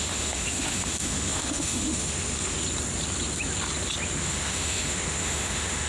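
A crate full of racing pigeons cooing and shuffling, with scattered light clicks and taps.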